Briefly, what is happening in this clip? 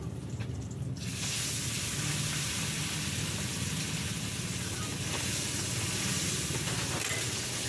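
Food-preparation handling sounds: a few scattered knocks and taps of a cleaver and a plastic bottle against a wooden chopping board.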